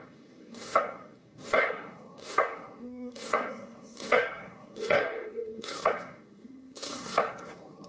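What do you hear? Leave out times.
Chef's knife slicing a head of cabbage into shreds on a wooden cutting board.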